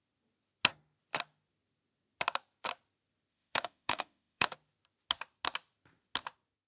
Sound effects > Objects / House appliances
Sharp, assertive mouse clicks with a punchy, aggressive attack. This is one of the several freebies from my Random Foley | Vol.5 | Peripherals | Freebie pack.